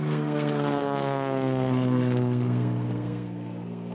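Propeller aircraft flying low past overhead. Its engine note grows louder to a peak between one and two seconds in, then fades as the pitch falls away.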